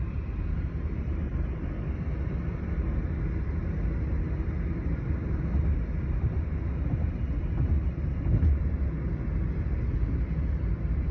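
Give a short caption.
Road and engine noise heard inside a moving vehicle's cabin: a steady low rumble that swells a little now and then.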